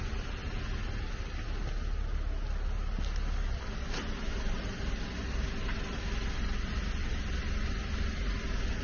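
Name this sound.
van engine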